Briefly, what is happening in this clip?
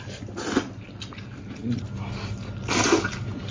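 Someone eating wide noodles from a bowl with chopsticks: a string of short slurps and chewing sounds, with chopsticks clicking against the bowl.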